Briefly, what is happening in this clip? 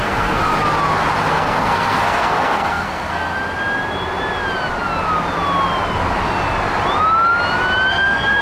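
Fire truck siren wailing.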